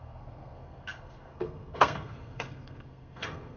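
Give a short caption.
Scattered sharp clicks and knocks at irregular intervals.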